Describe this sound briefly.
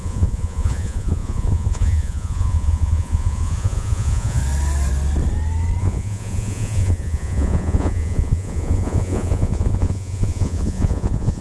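Wind buffeting a helmet-mounted microphone over the steady rumble of a motorcycle on the move.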